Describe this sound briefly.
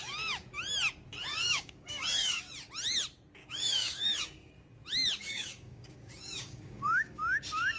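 Indian ringneck parakeets calling: a steady string of short, sharp chirps and squawks.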